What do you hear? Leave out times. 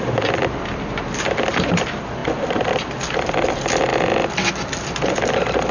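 A kitten's paws and claws moving on a soft blanket: quiet fabric rustling with scattered small taps and scratches at irregular moments.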